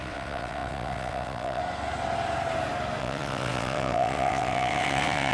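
Airbus A320-family jet engines on landing approach, the drone and whine growing louder as the airliner comes in low over the runway; the whine drops in pitch near the end as it passes.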